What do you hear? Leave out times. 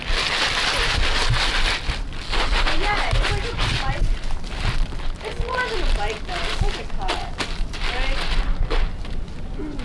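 Plastic zip-top bag of ice and rock salt, with a small bag of milk mix inside, being shaken and handled through a towel to freeze it into ice cream.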